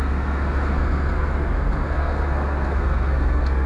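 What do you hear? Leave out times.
Car driving along a town street, heard from inside the cabin: a steady low rumble of engine and road noise.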